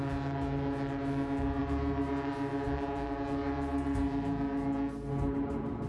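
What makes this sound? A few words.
ship horn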